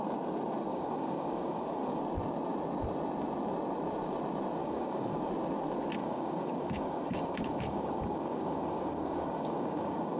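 Steady hiss with a handful of sharp, light clicks about six to eight seconds in, from hands working a small fishing rig and line.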